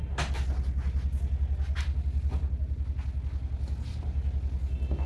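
A steady low hum that pulses rapidly, with a few short crackles of plastic packaging and cloth being handled as a folded suit is pulled out and shaken open.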